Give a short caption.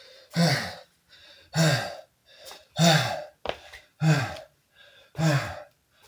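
A man's heavy, voiced breathing while winded after a long burpee set.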